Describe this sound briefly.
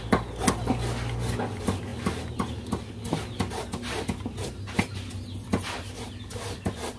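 Chickens clucking in the background over many small clicks and taps of wires and a plastic electrical plug being handled and screwed together.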